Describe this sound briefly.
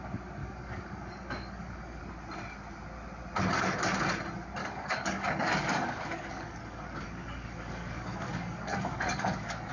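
Tata Hitachi hydraulic excavator working: its diesel engine runs steadily, with bursts of clanking and scraping several times as the arm and bucket dig and swing.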